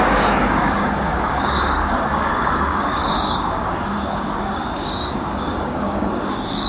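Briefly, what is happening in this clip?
Bell 412EP twin-turbine helicopter passing at a distance, a steady rotor and turbine noise that slowly fades as it flies away.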